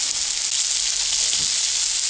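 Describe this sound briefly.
Marinated fillets sizzling steadily on the hot griddle plate of a portable grill: an even, high frying hiss that does not let up.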